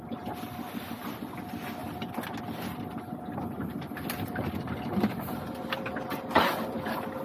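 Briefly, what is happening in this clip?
Small fishing boat's outboard motor idling with a steady hum under water slapping the hull and some wind. A few sharp knocks from the lobster pot being handled.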